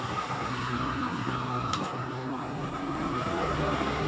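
Steady drone of an engine running, with one sharp click about two seconds in.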